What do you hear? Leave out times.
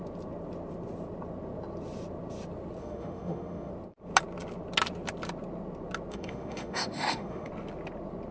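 A plastic straw pushed down through a plastic iced-coffee cup lid and worked around in it, making a run of short scrapes and clicks.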